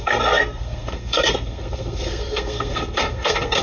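Stacked ceramic bowls clinking and knocking together as they are handled on a store shelf. There are two clinks in the first second and a half, then a quick run of three or four clinks near the end, over a low steady hum.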